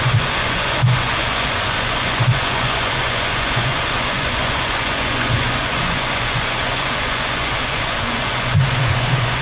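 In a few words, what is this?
computer clicks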